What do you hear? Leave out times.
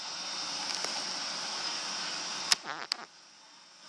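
Roomba robot vacuum running with a steady whirring hiss.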